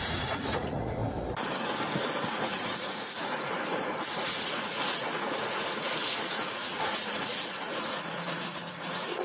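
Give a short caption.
A steady spraying hiss.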